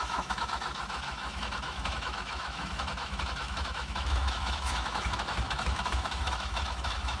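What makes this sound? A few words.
car starter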